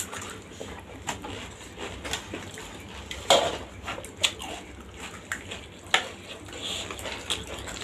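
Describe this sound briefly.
Close-miked chewing and biting of pani puri, with the crisp puri shells crunching in scattered short sharp clicks.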